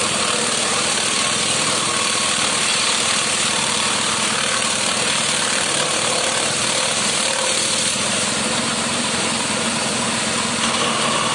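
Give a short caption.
Grass chopper (forage cutter) running steadily at full speed while green leaves and stalks are fed into it and cut up.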